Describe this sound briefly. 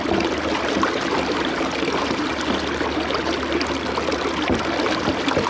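Water being swished by hand through a fluid bed sluice and splashing into a plastic gold pan, over a steadily running creek, with a few sharp clicks.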